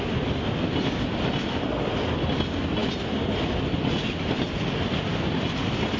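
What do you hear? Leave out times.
Freight train of autorack cars passing at speed close by: a steady, loud rumble with a continuous clatter of steel wheels on the rails.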